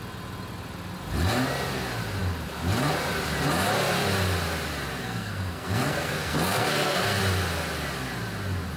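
2024 Nissan Pathfinder's 3.5-litre V6 heard through its single-outlet exhaust, idling, then revved in about five quick blips, each rising and falling back. The blips come in a group of three and then a pair, and the engine settles back to idle near the end.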